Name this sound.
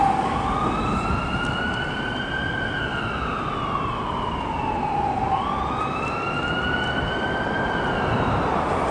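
fire truck siren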